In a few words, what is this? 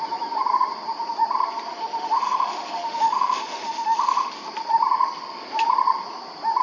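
animal call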